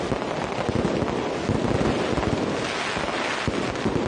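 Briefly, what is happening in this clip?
Fireworks barrage going off without a break: a dense, unbroken crackle of bursts and bangs.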